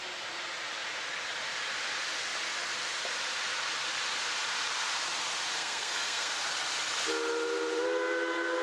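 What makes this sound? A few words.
steam whistle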